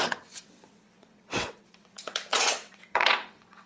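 A cordless drill with a countersink bit cutting into MDF stops a moment in. After that come several short, sharp metallic clacks and knocks as the drill is handled.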